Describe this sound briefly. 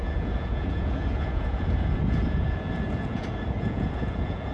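GBRF Class 66 diesel locomotive running light past at low speed: its two-stroke V12 diesel engine gives a steady low rumble, with a thin, steady high whine on top and a few faint clicks.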